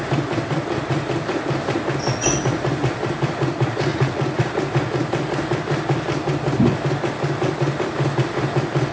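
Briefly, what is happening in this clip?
CNY E960 portable embroidery machine stitching a design: the needle runs at a steady, fast clatter while the hoop carriage steps the fabric.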